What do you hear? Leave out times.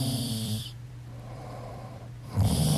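A man snoring in deep sleep.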